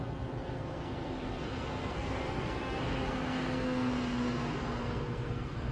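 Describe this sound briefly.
Diesel farm tractors, mostly John Deeres, driving past close by one after another in a convoy, engines running steadily. The engine notes shift slightly as each tractor goes by.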